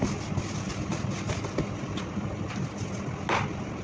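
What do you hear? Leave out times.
Hands kneading and patting a soft bread dough on a floured countertop.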